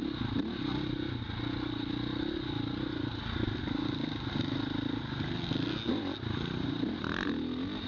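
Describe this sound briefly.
Dirt bike engine running under the rider on a rough dirt track, its revs wavering up and down with the throttle.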